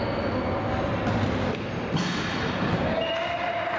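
Echoing sports-hall sound during a tchoukball game: a ball thud about two seconds in, short high squeaks of shoes on the court, and players' voices in the background.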